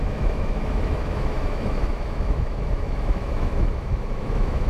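Steady rush of riding wind and the low rumble of a Honda Africa Twin cruising at road speed, heard from the rider's seat.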